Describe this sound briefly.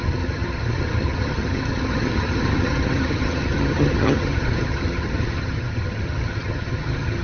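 Lada Niva engine running as the car drives over snow, heard from inside the cabin.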